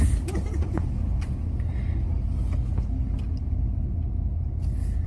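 Truck engine running steadily with a low rumble, with a loud low thump right at the start.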